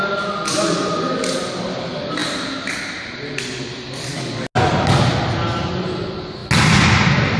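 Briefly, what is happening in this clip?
Volleyball being struck in an echoing sports hall.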